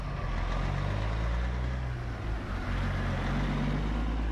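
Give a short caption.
Caterpillar diesel engine of a Kenworth T800H tandem dump truck with loud stacks, idling steadily.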